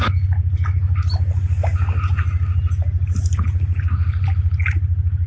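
Hooked brown trout splashing and thrashing at the surface in short irregular sloshes as it is drawn in and handled. Under it runs a steady low, rapidly pulsing hum.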